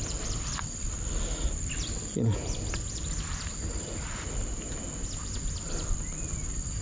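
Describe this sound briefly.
Steady high-pitched insect drone in the background, with faint scattered clicks and rustling.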